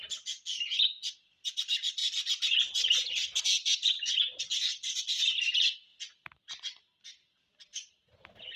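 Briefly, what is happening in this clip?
A flock of budgerigars chattering and warbling in bursts of rapid chirps, with short pauses between.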